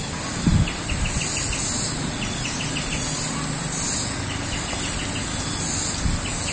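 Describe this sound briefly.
Insects calling.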